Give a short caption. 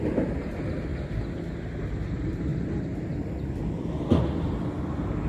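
Steady low rumble of wind on a handheld camera's microphone, with two brief knocks.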